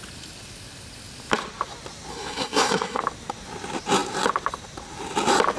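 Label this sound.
cleaver chopping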